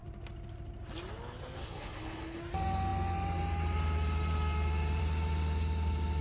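A boat motor speeding up, its whine rising in pitch. About two and a half seconds in it turns suddenly louder and runs steady at high speed, the whine still creeping up slightly.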